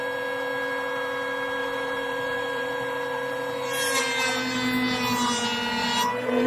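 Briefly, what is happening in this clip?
Electric hand planer mounted upside down as a jointer, its motor running with a steady whine.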